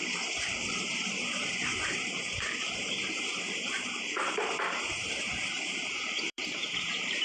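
Steady hiss of background noise, with three short bursts of muffled laughter behind a hand about halfway through; the sound drops out for an instant shortly after.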